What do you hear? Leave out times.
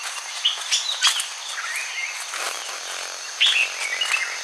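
Birds chirping and calling on all sides, with a steady high drone of crickets behind them and occasional sharp clicks of footsteps.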